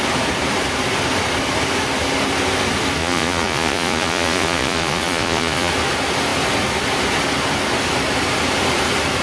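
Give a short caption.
Steady rushing cockpit noise of a Boeing 777-300ER taxiing, an even hiss from the aircraft's ventilation and engines at taxi power.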